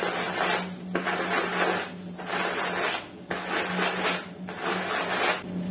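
Soft-bristled silicone brush stroked over the quilted fabric of a down jacket, about five scratchy brush strokes roughly a second apart, working clumped down loose after washing.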